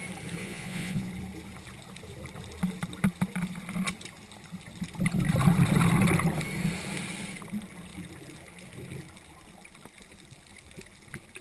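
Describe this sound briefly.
Scuba regulator breathing underwater.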